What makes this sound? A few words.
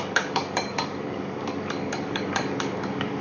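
spoon and bowl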